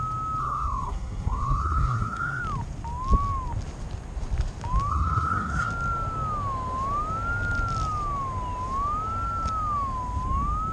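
Cable locator receiver's audio tone (Vivax-Metrotech vLoc3-Pro), a single whistle-like tone whose pitch follows signal strength as the receiver is swept over a buried electric service line. It holds steady at first, breaks off twice, then wavers up and down about once every two seconds.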